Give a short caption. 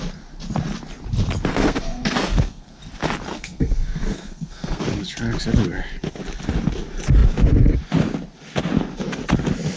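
Footsteps crunching and plunging through deep snow in winter boots, an irregular run of soft crunches and thumps with a few heavier steps.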